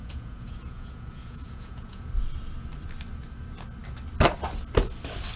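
Trading cards and their packaging being handled on a table: faint scattered clicks and rustles, then a few sharp knocks about four and a half seconds in.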